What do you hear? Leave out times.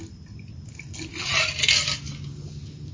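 A hooked fish being played on a fishing rod from the bank.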